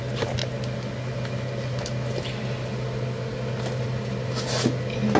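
Clear plastic phone-case packaging being handled and lifted away, giving a few light clicks and rustles over a steady low hum, with a sharper click near the end.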